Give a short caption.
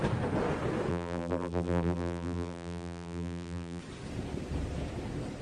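Thunderstorm: a long roll of thunder over rain.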